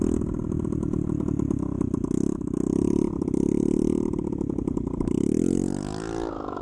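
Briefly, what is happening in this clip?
2007 Honda Ruckus scooter's 49cc four-stroke single-cylinder engine, its exhaust broken, revving up and dropping back again and again as the throttle is opened and shut.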